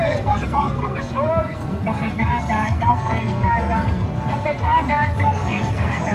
Calçadão de Londrina: Boca Aberta - Boca Aberta
Panorama sonoro: figura pública, vereador de Londrina, conhecido como “Boca Aberta” parado com sua bicicleta motorizada equipada com uma caixa de som em uma esquina do Calçadão de Londrina. O vereador conversava com pedestres. Sua caixa de som emitia críticas a políticos paranaenses, como o governador Beto Richa.
Sound panorama: Public figure, alderman of Londrina, known as "Open mouth" stopped with his motorized bicycle equipped with a sound box in a corner of the Boardwalk of Londrina. The councilman was talking to pedestrians. Its issuance box issued by a politician from Parana, such as Governor Beto Richa.